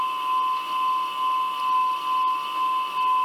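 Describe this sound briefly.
A steady high-pitched whistling whine.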